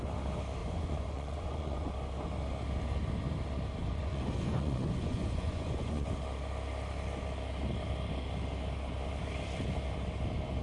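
Steady rumble of wind on the microphone over a running vehicle, heard while riding along a road.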